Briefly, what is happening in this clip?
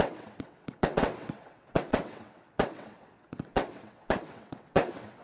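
Weco Overpressure 176-shot 20 mm compound fireworks cake firing: a few faint pops.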